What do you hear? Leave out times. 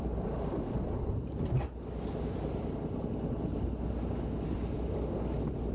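Wind buffeting the microphone over a boat's running rumble and choppy waves in rough seas.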